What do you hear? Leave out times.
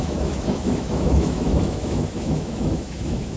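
Heavy rain falling steadily through rolling thunder.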